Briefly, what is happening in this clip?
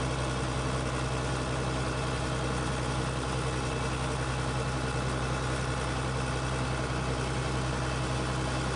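Isuzu six-cylinder turbo diesel of a 1985 GMC W7R042 refuse truck running steadily at idle, driving the PTO while the dual-ram hydraulic hoist raises and lowers the roll-off bed.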